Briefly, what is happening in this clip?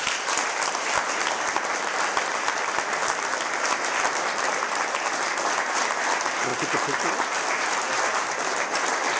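An audience applauding: many hands clapping steadily, starting suddenly as a thank-you speech ends.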